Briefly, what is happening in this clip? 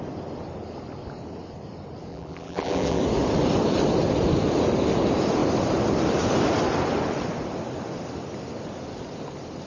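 Surf washing onto the shore, rising and falling in three swells.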